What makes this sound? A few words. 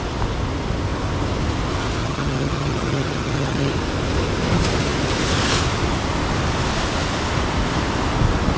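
ocean waves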